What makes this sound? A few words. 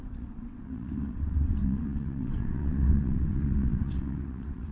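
clinking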